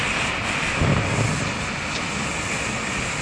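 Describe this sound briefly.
Steady hiss of burning pyrotechnic flares: a yellow nitrocellulose-based Bengal torch and a purple magnesium flare.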